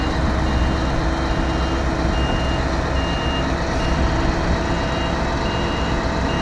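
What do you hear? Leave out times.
Heavy diesel engines of a Claas Jaguar 870 forage harvester and a Hyundai tracked excavator running hard as they pull the bogged harvester out of soft mud.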